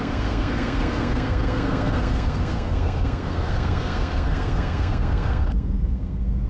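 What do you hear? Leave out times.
Mercedes-Benz Actros diesel semi-truck approaching and driving past.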